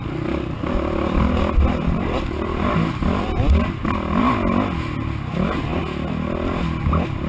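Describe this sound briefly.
Off-road dirt bike engine revving up and easing off over rough trail, with rattling from the bike and several sharp knocks as it hits bumps.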